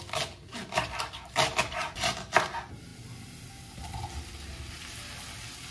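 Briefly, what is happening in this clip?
Carrots and leeks sizzling in olive oil in a pot, a steady hiss throughout.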